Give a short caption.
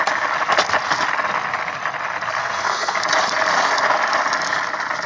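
Skateboard wheels rolling fast over rough asphalt under a skateboard-fronted electric mini bike: a steady, loud grinding rattle with scattered clicks.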